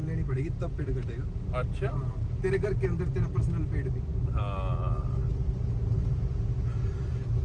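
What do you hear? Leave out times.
Car interior road noise while driving on a rain-wet road: a steady low rumble from the engine and tyres, with voices talking at times beneath it.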